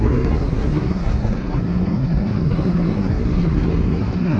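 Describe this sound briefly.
Steady, loud rush of wind and road noise from riding a two-wheeler through city traffic.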